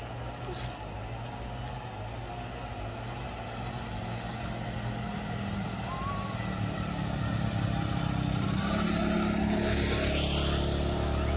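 A motor vehicle's engine running steadily and drawing nearer along the road, growing louder over the last few seconds.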